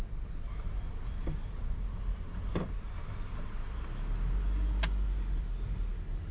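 Car rolling slowly with a window open: a steady low engine and road rumble, with a couple of short clicks about two and a half and four and a half seconds in.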